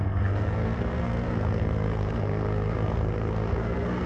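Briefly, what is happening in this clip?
Onboard sound of a Lifan-engined grass racing kart at race pace. The engine's pitch keeps dropping and climbing again, with several dips through the lap.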